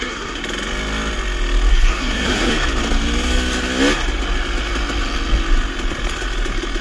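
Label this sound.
dirt bike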